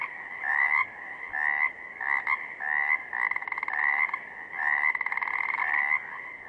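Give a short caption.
Pacific chorus frogs (Pseudacris regilla) calling.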